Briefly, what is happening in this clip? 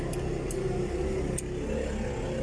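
A vehicle engine running steadily as a low rumble, with a few faint knocks.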